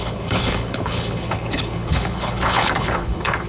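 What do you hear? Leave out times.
Paper rustling and scraping as a large sheet of paper and a paper-covered board are moved and pressed flat on a paper-covered table, with scattered taps throughout.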